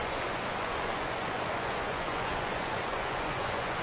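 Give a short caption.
Valley stream running steadily, with a continuous high-pitched insect chorus over it.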